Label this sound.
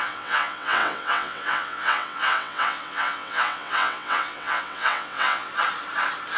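model steam locomotive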